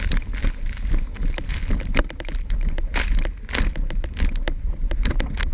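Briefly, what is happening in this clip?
Windsurf board planing fast over choppy water: a constant heavy wind rumble on the microphone, with frequent splashes and slaps of water against the board.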